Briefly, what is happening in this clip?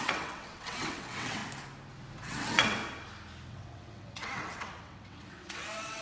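Huina RC excavator's small electric gear motors whining as the boom, arm and bucket move, the pitch wavering.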